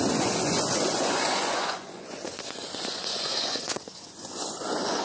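Wind rushing over the microphone and skis scraping on snow during a downhill run, dropping off about two seconds in as the skier stops. A few sharp clicks follow, the loudest about four seconds in.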